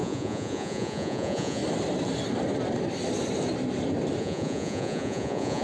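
Mumbai suburban electric multiple-unit local train running past close by: a steady, loud noise of wheels on rails as the coaches go by.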